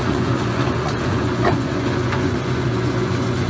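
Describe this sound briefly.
Ore-processing machinery running: a steady mechanical hum under a constant noisy wash of water and grit, with scattered small clicks, as the shaker table works wet ground ore.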